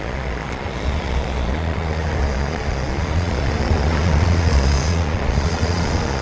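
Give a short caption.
Street traffic.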